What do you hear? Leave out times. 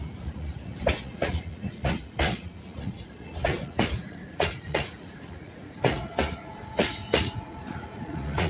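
Loaded freight wagons rolling slowly past close by: repeated clanks as the wheels cross rail joints, in irregular groups, over a steady low rumble.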